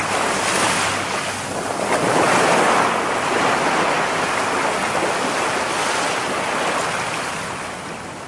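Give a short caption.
Ocean surf.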